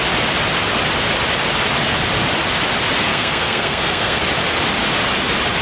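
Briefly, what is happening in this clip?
Steady, unbroken rush of a waterfall.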